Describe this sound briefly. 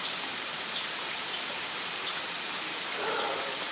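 Steady hiss of water.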